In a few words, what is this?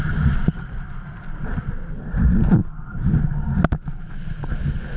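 wind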